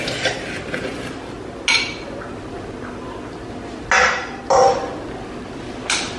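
Metal spoon clinking against a ceramic bowl, four or five short separate clinks with a brief ring, the loudest a little past halfway.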